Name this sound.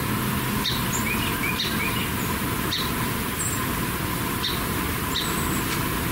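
bird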